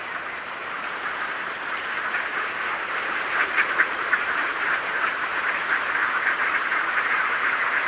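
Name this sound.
ducks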